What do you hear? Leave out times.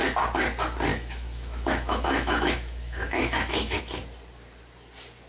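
Carton of sweetened condensed milk being opened by hand.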